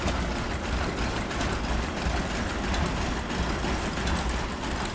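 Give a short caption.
Power looms weaving korai grass sleeping mats, running with a steady, dense mechanical clatter.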